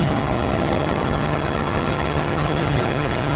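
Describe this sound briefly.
Yanmar diesel generator running with a steady drone, with scattered sharp clicks and a few low knocks over it.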